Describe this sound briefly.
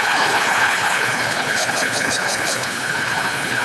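Steady machine hum and hiss of an automated welding station running a circular weld around an LPG cylinder's valve boss.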